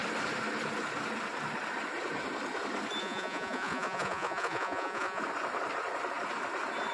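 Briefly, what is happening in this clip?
Steady running noise of a heavy truck.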